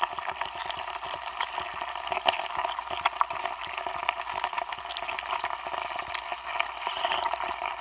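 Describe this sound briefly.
Block of ice melting under water, heard through contact microphones frozen inside it: a dense, irregular crackle of tiny clicks and pops that goes on without a break.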